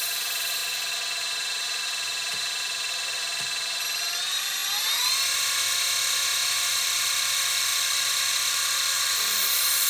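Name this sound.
lathe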